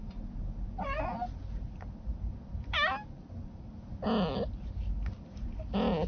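Heavily pregnant calico cat meowing four times, a short call every second or two.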